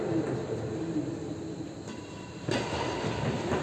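Echoing sports-hall ambience with faint voices at first, then one sharp smack of a badminton racket striking a shuttlecock about two-thirds of the way in, ringing briefly in the hall.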